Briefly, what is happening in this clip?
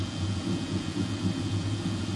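Flsun V400 delta 3D printer running mid-print: a steady hum of its motors and cooling fans.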